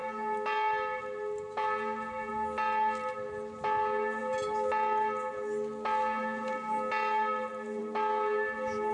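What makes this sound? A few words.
church bell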